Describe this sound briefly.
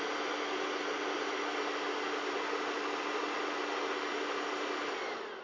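Hair dryer blowing steadily, a rushing airflow over a constant motor hum.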